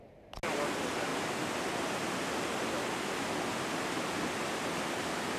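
Rushing whitewater of the Merced River below Vernal Fall: a loud, steady rush of water that starts abruptly just under half a second in, after a faint quiet start.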